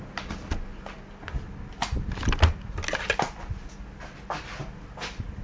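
Scattered knocks and clatters of objects being handled, coming thick and fast about two to three and a half seconds in, over a faint steady hum.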